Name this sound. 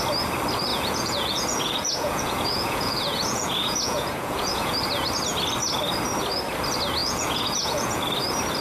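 birds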